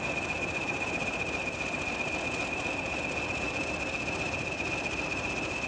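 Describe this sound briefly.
English Electric Class 20 diesel locomotives running at low speed, their engines giving a steady high-pitched turbocharger whistle over the engine noise.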